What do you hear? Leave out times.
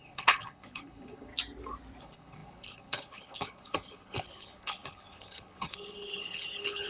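Fingers mixing rice and curry on a stainless steel plate: an irregular string of sharp clicks and taps as the hand scrapes the metal.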